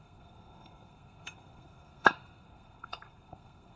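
A single sharp metallic snap about two seconds in, as side cutters clip a metal mounting tab off a chrome headlight housing. Fainter clicks of metal and tool handling come before and after it.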